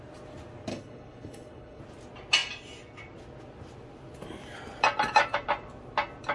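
Sharp metallic clinks and rattles of steel parts being handled at a hydraulic bottle-jack shop press. There is a single ringing clink about two and a half seconds in, then a quick run of clinks from about five seconds on as the steel pump handle is fitted into the bottle jack's socket.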